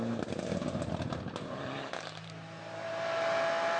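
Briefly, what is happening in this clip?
Rally cars driven flat out, one after another: engines revving hard, their pitch climbing and dropping again and again through gear changes and braking.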